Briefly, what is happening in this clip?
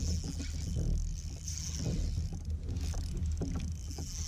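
Wind rumbling on the microphone over water moving around a plastic fishing kayak, with scattered light knocks from gear being handled aboard and a high hiss that swells and fades.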